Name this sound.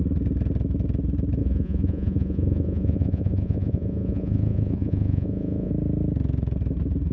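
ATV engine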